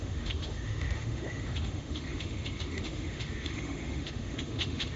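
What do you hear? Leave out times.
Steady low rumble of wind on the microphone, with scattered faint clicks and a few brief high chirps.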